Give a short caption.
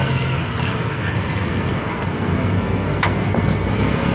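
Steady street traffic and background noise, with a few sharp clinks of a metal ladle against the aluminium soup pot.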